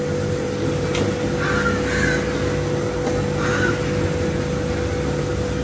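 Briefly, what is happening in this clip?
A bird calling a few short times, over a steady background hum.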